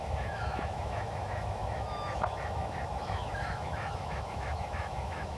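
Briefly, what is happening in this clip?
Birds calling in a run of short, evenly repeated calls, with a few gliding calls, over a steady low rumble.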